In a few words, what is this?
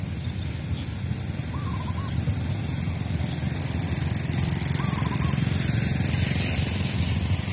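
bird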